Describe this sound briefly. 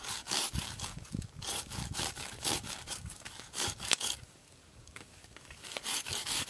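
Small folding hand saw cutting a notch into a green wooden stick.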